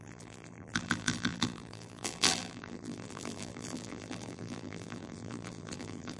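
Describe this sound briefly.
Wooden spoon working long-grain rice into simmering tomato broth in a nonstick pot.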